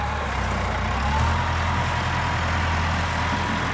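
Farm tractor's diesel engine working under load as it strains on a tow strap hooked to a minivan's catalytic converter. A steady low drone carries a thin whine that rises a little just over a second in.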